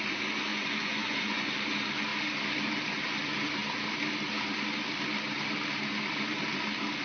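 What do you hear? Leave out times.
Electric food processor running steadily as it purées a thick garlic scape and walnut pesto.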